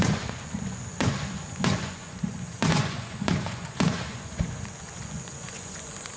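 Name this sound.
fireworks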